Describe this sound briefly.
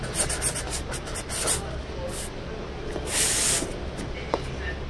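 Handwriting on paper: faint scratching of many short strokes in quick, irregular succession.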